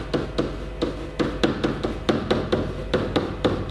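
Pen tip tapping and stroking on a whiteboard while a short formula is written: a quick, irregular run of sharp taps and short scrapes, about four a second.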